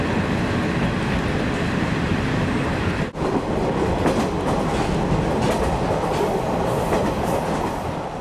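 Running noise inside a moving diesel railcar's passenger cabin, steady, with sharp clicks of the wheels over rail joints in the second half, fading out at the very end.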